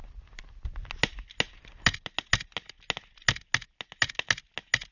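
Loud rifle gunfire in a firefight: a rapid, irregular string of sharp shots, about five a second, starting about a second in and keeping on without a break.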